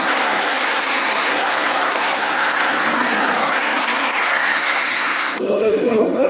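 Wedding congregation applauding, a dense clapping that starts suddenly and cuts off abruptly about five seconds in, after which a voice resumes.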